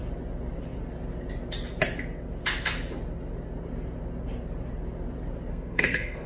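Small spice prep bowls clinking against the pan and counter: a few light knocks with a short high ring about one and a half to two and a half seconds in, and a quick cluster of them near the end, over a low steady hum.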